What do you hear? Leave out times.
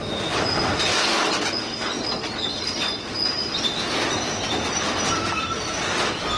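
Freight train wagons rolling past on steel rails. The wheels squeal in thin, high, wavering tones, with scattered sharp clacks from the wheels over the track.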